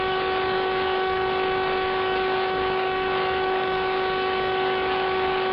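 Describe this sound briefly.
Steady electrical hum: several fixed tones over a hiss, unchanged throughout. It does not follow the aircraft's motor, which goes from idle to about 15 A with no change in the sound, so this is interference picked up on the FPV video link's audio channel.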